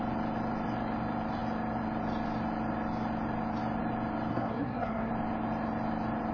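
A steady, even hum with a hiss over it, unchanging throughout.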